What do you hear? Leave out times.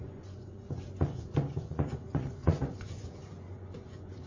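Silicone spatula stirring stiff biscotti dough in a glass mixing bowl.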